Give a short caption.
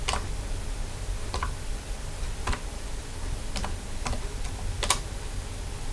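Typing on a computer keyboard: irregular, unhurried keystrokes with short pauses between runs, over a steady low hum.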